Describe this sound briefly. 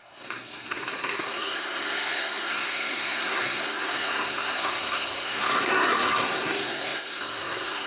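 Handheld electric drill boring slotted holes through wooden frame members, its motor whining steadily under load.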